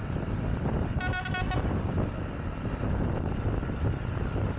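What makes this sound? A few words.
vehicle horn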